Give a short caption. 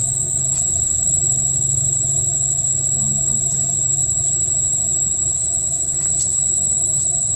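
Steady high-pitched drone of insects in the trees, over a low rumble.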